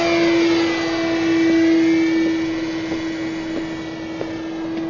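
Electric motor and propeller of a Tower Hobbies ASW 28 powered RC glider running after a hand launch: a steady high whine that fades a little as the glider climbs away.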